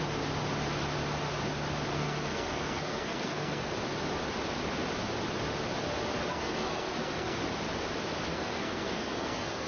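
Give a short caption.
Waterfall on a mountain creek, whitewater pouring over rock ledges close by: a steady, unbroken rushing of water.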